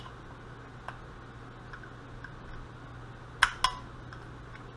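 Screwdriver clinking against the metal body of a Carter mechanical fuel pump: a few light ticks, then two sharp metal clinks a quarter-second apart about three and a half seconds in, over a steady low hum.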